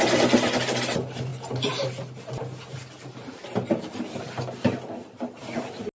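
Rapid scratching and rubbing on the fabric of a folding camp cot, loud and continuous for about two seconds, then fainter, scattered scratches and rustles.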